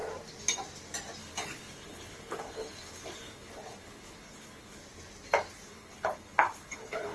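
A steel spoon stirring and scraping frying onion paste in a nonstick pan, clinking against the pan now and then at uneven intervals, over a faint sizzle.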